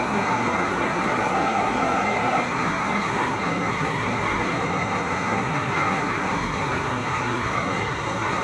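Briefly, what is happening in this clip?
Sport motorcycle engine heard from an onboard camera on the bike, over steady wind rush: the engine note climbs under acceleration, drops suddenly at gear changes and falls away when slowing for corners.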